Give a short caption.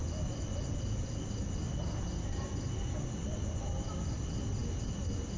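Night ambience of crickets chirping in a steady, evenly pulsing chorus over a constant low rumble.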